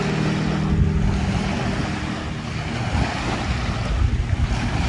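Small waves washing onto a sandy lake beach, with wind buffeting the microphone in an uneven low rumble.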